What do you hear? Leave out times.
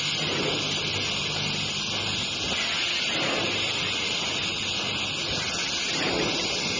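Multi-head weigher running, with round granules rattling steadily across its vibrating stainless steel feed tray and pans, a dense rain-like hiss. Faint dull knocks come at irregular moments throughout.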